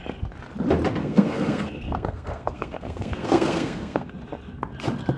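Shuffling footsteps and rustling, scraping handling noise close to the microphone, a dense run of small clicks and scrapes that fades near the end, over a faint low steady hum.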